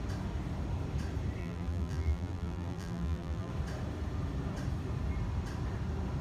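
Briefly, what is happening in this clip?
Steady low rumble of a stationary MTR South Island Line S-Train standing at an underground platform.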